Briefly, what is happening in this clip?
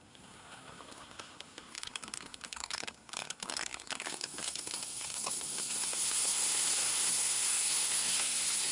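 Flameless heater bag reacting in a bag that started out frozen.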